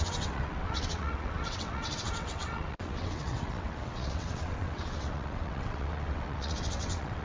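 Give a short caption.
Insects chirping in short, repeated high-pitched bursts, over a steady low background rumble.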